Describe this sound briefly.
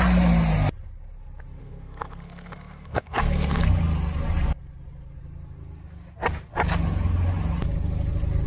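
A car tyre rolling slowly over objects and crushing them, over a low steady rumble of the car.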